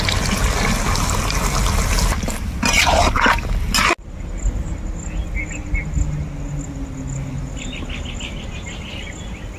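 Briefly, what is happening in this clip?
Chicken curry sizzling in a steel wok as ground cashew paste goes in and is stirred.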